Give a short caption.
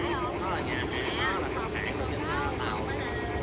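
Tour boat's engine running with a steady low drone, with passengers chattering over it.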